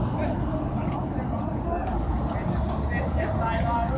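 Open-air ambience with distant, indistinct voices over a steady low rumble.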